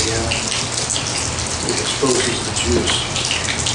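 Scattered small crackles and crinkles of thin plastic film as the sealed tops of prefilled communion cups are peeled back.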